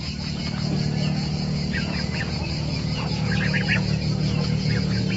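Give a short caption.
Muscovy ducklings and goslings peeping in short, high chirps as they forage, over a steady high-pitched hiss.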